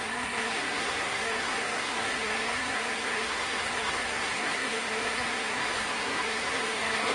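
Turbo trainer whirring steadily as the rear tyre spins on its roller under continuous pedalling, an even whine over a hiss.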